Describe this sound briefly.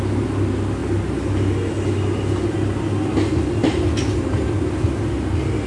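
A steady low machine hum.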